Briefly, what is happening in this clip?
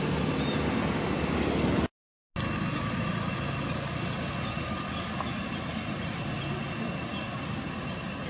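Steady outdoor traffic noise.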